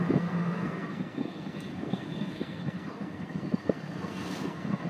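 Auto rickshaw engine running as the rickshaw drives along, with road and wind noise and scattered knocks and rattles. Its steady low hum fades about a second in.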